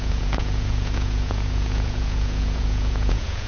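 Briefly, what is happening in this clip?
Steady low hum and hiss of a 1950s newsreel film soundtrack.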